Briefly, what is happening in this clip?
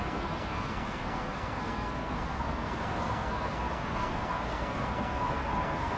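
Steady road traffic noise from a busy city street.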